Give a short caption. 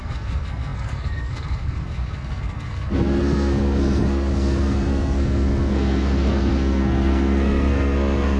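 A fishing boat's outboard motor.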